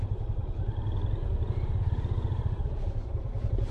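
Motorcycle engine running steadily while riding, a strong, rapidly pulsing low rumble.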